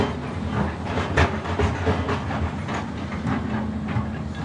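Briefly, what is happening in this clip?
Volvo EC210B excavator's six-cylinder diesel engine running steadily while its steel bucket digs and loads broken stone, with repeated irregular clattering and knocking of rocks against the bucket and each other.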